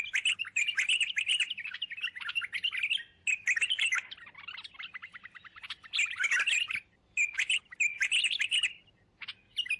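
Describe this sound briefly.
Bulbul singing.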